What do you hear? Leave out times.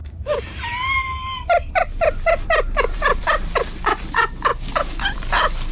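A wavering high squawk.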